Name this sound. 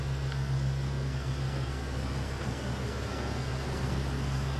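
vehicle engine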